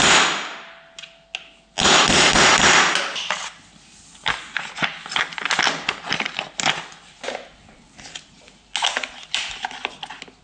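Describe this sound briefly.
Ratchet wrench and hand tools working on a motorcycle's front sprocket nut and chain.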